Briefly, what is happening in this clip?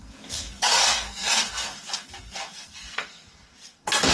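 Hand brush sweeping litter across the floor into a dustpan, a run of short scraping strokes, with clatter as the debris and pan knock into a bucket.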